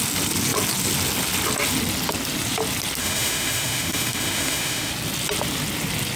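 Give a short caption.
Bacon, mushrooms and cream sizzling and simmering in a frying pan over a small wood-fired stove, a steady hiss with scattered short taps as a wooden spatula stirs and scrapes the pan.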